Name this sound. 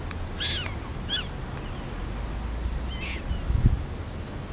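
prairie dog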